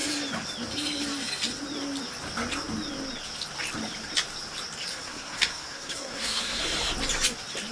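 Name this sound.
dove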